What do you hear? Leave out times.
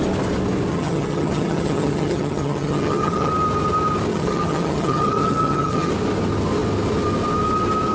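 The four Wright R-1820 Cyclone radial engines of a B-17 Flying Fortress running steadily, heard loud from inside the fuselage as the bomber taxis.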